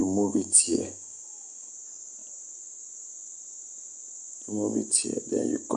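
A man's voice, low and indistinct, briefly at the start and again near the end, over a steady high-pitched whine or hiss that runs throughout.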